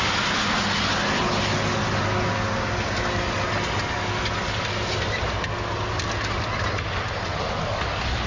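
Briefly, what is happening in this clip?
John Deere 9RX four-track tractor running steadily under load as it pulls a Horsch cultivator and seed drill through tilled soil.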